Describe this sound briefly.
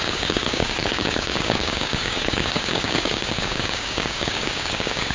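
Steady rain drumming on an umbrella held just overhead: a dense, unbroken stream of individual drop hits over a constant rain hiss.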